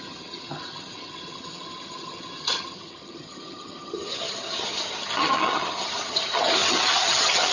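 Chicken pieces frying in oil in a nonstick pan, at first a faint steady sizzle under the lid with one sharp click near two and a half seconds in. Once the pan is uncovered the sizzle grows louder, with a knock of utensil on pan about five seconds in, and turns into a loud sizzle as the chicken is stirred with a wooden spoon near the end.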